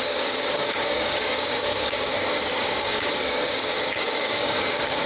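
Utility knife cutting bevels into the edges of black HDPE plastic blanks, with four sharp clicks about a second apart. Under them runs the steady hiss of a plastic welder's hot-air gun warming up.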